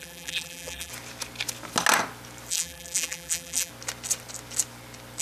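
Light clicks and ticks of a small wire brush wheel being unscrewed by hand from its mandrel shaft, with one louder click about one and a half seconds in.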